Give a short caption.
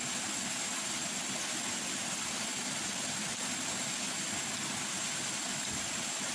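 Steady low hum of background noise with a faint, thin high tone held over it and an occasional faint click.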